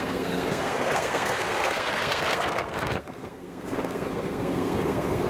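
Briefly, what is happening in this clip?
A tri-toon pontoon boat running at about 43 mph on its 250 hp Yamaha outboard: a steady outboard drone under loud wind noise on the microphone and water rushing past the hull.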